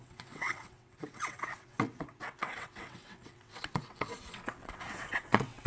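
Handling noise: irregular small clicks, taps and rustles, as of hands working a small electric coffee grinder and its lid or the phone held over it, with a few sharper knocks near the end.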